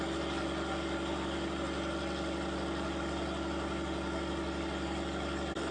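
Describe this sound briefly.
Train's diesel engine idling steadily, a constant low drone that holds the same pitch throughout.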